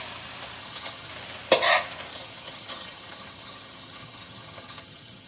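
Salmon hash sizzling in a frying pan, a steady hiss that slowly dies down as the pan sits off the heat. A brief louder sound about two seconds in.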